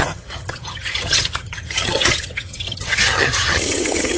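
Water trickling and dripping into dry fishing bait powder as the bait is mixed, with small clicks and rustles of handling. About three seconds in it turns to a steadier pouring hiss.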